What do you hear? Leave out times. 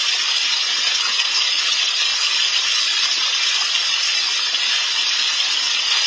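Garden pond water feature bubbling and splashing, a steady even hiss.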